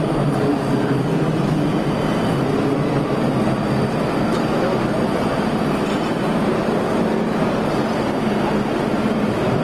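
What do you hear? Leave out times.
Steady, loud din of a busy exhibition hall: a dense, even rumble of crowd and machinery with faint steady tones in it and no single event standing out.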